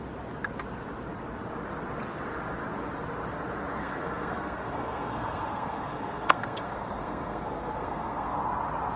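Steady outdoor hiss and rumble of distant road traffic, swelling slightly toward the end, with one sharp click about two-thirds of the way through.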